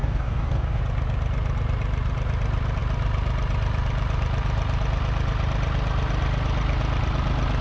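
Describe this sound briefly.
Massey Ferguson 148's 2.5-litre three-cylinder diesel engine running steadily at an even speed, a loud low throb that does not change in pitch.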